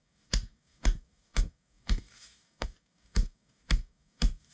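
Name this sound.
hatchet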